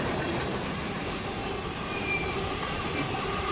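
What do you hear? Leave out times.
Freight cars of a long mixed train rolling past close by: a steady rumble and clatter of steel wheels on the rails, with faint thin squealing tones from the wheels now and then.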